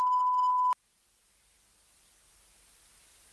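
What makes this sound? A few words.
static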